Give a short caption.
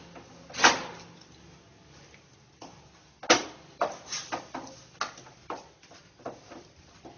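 Wooden spatula knocking and scraping against a stainless steel pan while stirring masala.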